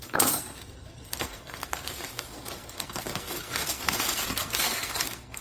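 Aluminium foil crinkling and rustling as hands open up a foil-wrapped roast, with a sharp knock about half a second in.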